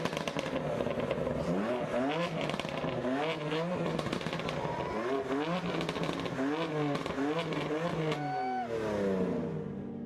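Racing car engines revving hard, rising in pitch and dropping again over and over as they change gear, with sharp exhaust crackle. The sound fades away near the end.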